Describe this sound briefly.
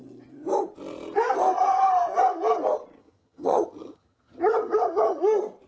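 A dog barking in a long series of calls, some short and some drawn out with a wavering, howl-like pitch.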